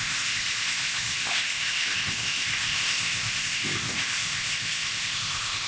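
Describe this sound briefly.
Chicken pieces sizzling as they fry in hot desi ghee in a nonstick frying pan, with a spatula scraping and knocking against the pan as they are stirred.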